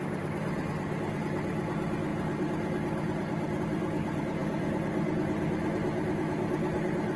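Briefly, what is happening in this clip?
XY-OQ-7000K high-speed two-deck, two-colour napkin paper making machine running steadily: a continuous mechanical hum with one strong low tone.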